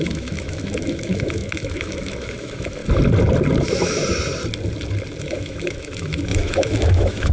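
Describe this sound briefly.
Muffled underwater noise heard through a submerged camera: a constant low rumble of water, with two louder rushing, bubbling bursts and scattered sharp clicks and knocks.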